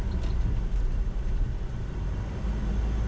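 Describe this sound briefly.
Inside an MMI Urby LE CNG city bus: a steady low rumble from its Iveco F1C 3.0-litre four-cylinder natural-gas engine and the running gear. A draught rushes over the microphone.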